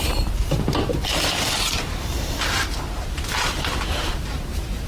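Rustling, scraping and light clatter of tools being handled as a pair of long-handled pruners is pulled free from among leaning garden tools, in several short irregular bursts.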